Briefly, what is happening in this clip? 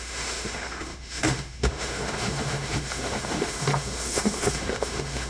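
A sponge scrubbing a stainless steel sink coated in powder cleanser and soap suds: scratchy rubbing strokes with scattered sharp clicks.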